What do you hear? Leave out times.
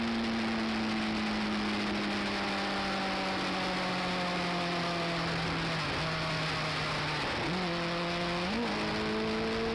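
MV Agusta motorcycle engine running at high speed, with heavy wind noise on the microphone.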